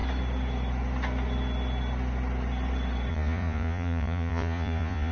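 Kobelco SK23 mini excavator's diesel engine running steadily while the arm and bucket are worked on the hydraulics, with a couple of faint clicks.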